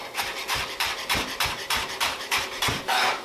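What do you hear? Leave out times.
Chef's knife slicing carrot into thin julienne sticks on a plastic cutting board: runs of quick, sharp knocks of the blade on the board, broken several times by short scraping sounds.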